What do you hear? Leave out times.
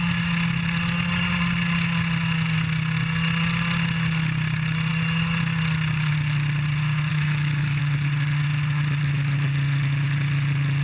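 IAME Leopard 125cc single-cylinder two-stroke kart engine running hard near 10,000 rpm, heard from on board the kart. Its pitch creeps up slightly.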